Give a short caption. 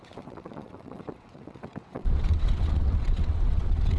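Wind rushing over the microphone with road noise, recorded at speed from a moving vehicle.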